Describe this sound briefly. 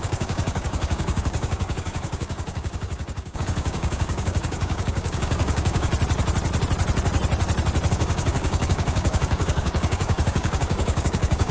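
Helicopter in flight: the rapid, even beat of the main rotor blades over a steady engine whine.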